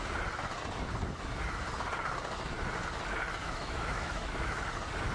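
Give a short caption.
NJ Transit commuter train of bilevel coaches passing close at speed, wheels rolling on the rails.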